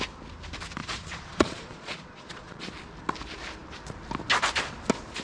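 Tennis players' footsteps on the court, with sharp knocks of the ball being struck roughly every one and a half seconds and a short scuffing slide of shoes about four seconds in.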